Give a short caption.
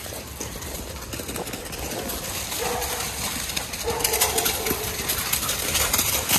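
Rustling.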